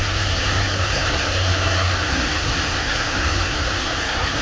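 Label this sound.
ambient noise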